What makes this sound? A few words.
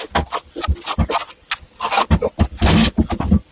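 plastering trowel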